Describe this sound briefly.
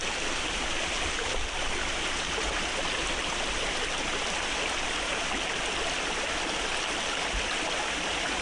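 A small, shallow rocky stream running over stones, a steady rush of flowing water.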